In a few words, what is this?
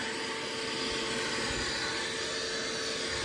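shop vac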